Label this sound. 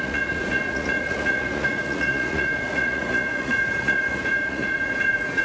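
crossing bell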